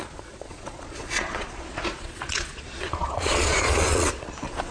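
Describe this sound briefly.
Two people chewing and crunching on a Korean home meal of rice, stew and side dishes, close to the microphone, with frequent short clicks of chopsticks and spoons against ceramic bowls.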